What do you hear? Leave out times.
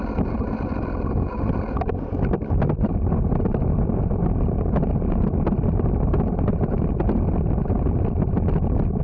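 Steady rumble and road noise on a bicycle-mounted camera, with car traffic passing on the road alongside.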